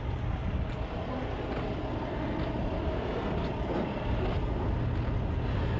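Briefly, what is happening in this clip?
Semi truck's diesel engine running at low speed while the truck rolls and turns, a steady low rumble with road noise.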